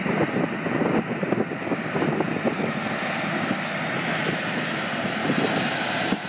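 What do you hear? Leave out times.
A Buhler 435 hp four-wheel-drive tractor working under load as it pulls a 33 ft high-speed disk through corn stubble at about 10.5 mph. The engine runs together with the rough rushing of the disk gangs cutting soil and residue.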